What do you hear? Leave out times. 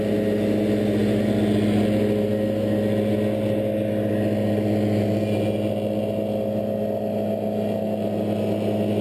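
Gas backpack leaf blowers running steadily: a constant engine hum under the rush of blown air.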